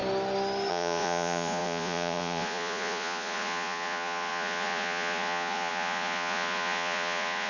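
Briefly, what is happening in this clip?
Toyota JZX100's single-turbo straight-six under load on a chassis dyno during a tuning run.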